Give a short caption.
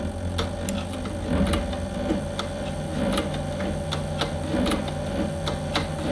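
Cobra Class 3 leather sewing machine stitching through thick vegetable-tanned leather, the needle and hook clattering at a fast steady pace.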